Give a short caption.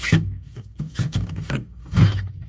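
A plastic refrigerator evaporator fan housing being handled and pushed into place against the freezer's plastic liner: a series of sharp knocks and clicks.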